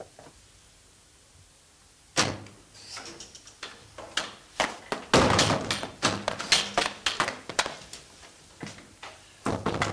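A wooden door banging, followed by a run of knocks and thumps, loudest about halfway through, as someone bursts clumsily into the room.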